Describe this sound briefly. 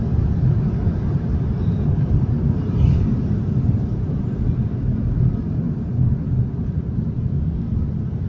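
Moving car's road and engine rumble heard from inside the cabin.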